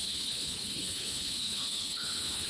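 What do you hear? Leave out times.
Self-serve car wash high-pressure wand spraying tire cleaner onto a car's wheel and tyre.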